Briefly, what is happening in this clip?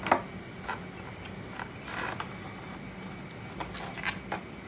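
Clear plastic display case of a small model plane being pried open and handled: scattered sharp clicks and crackles of stiff plastic.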